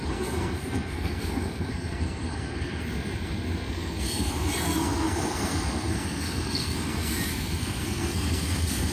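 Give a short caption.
Freight train cars rolling past close by.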